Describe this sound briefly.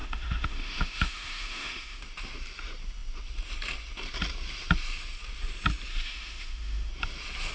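Snowboard sliding and carving through powder snow: a steady hiss of the board and spraying snow over low wind rumble on the action-camera microphone, with scattered sharp knocks.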